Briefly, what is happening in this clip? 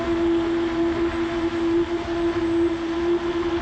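FPV quadcopter's electric motors and propellers whining at a steady pitch, heard from the camera on board, over a low rumble of wind and propeller wash.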